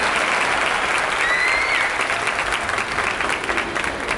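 Theatre audience applauding, thinning out toward the end with individual claps standing out. A single short high whistle rises above the clapping about one and a half seconds in.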